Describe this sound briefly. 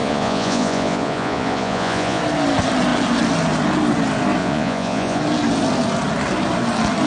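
Super late model stock cars' V8 engines running laps of the oval, loud throughout, with one car after another going by and each engine note falling in pitch as it passes.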